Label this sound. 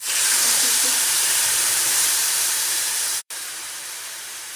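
frying oil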